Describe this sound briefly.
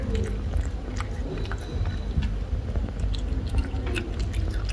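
Lynx point Siamese cat eating sticky egg yolk: a rapid, irregular run of small wet clicks and smacks from its licking and chewing.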